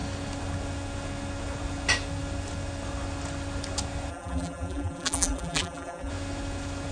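Scattered sharp clicks of a computer mouse and keyboard being worked, about five in all with a quick pair about two-thirds of the way through, over a steady low electrical hum.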